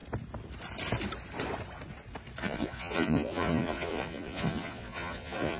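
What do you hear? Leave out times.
A large dog wading in a shallow, partly frozen pool.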